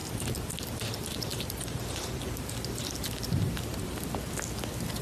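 Common marmoset chewing food close up: many faint, quick, irregular crunching clicks.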